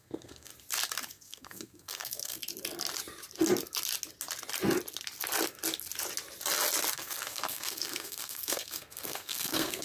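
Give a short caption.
Foil wrapper of a hockey trading-card pack being torn open and crinkled by hand.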